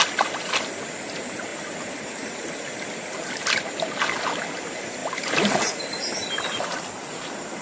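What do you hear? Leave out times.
A steady rushing background noise.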